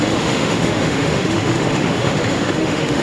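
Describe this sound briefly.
Model railway goods train of wagons running along the layout's track, a steady unbroken noise with no pauses.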